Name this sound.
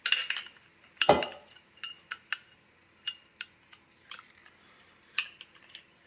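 wrench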